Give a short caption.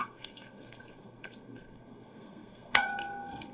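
Wooden chopsticks tossing sauced noodles in a glass bowl: faint wet squelching and clicking.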